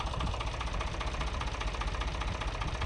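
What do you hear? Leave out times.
The 2.7-litre three-cylinder diesel engine of a 1966 David Brown 880 Selectamatic tractor running steadily, heard close up beside the engine block.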